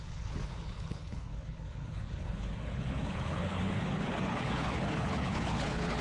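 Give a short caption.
Off-road 4x4 SUV engine working under load as the vehicle pushes through deep mud ruts.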